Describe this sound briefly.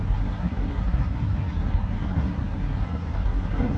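Heavy diesel engines running steadily: a log truck idling and a log loader working, a deep, even drone. A few faint knocks and clunks sound through it as the loader's grapple lifts logs off the trailer.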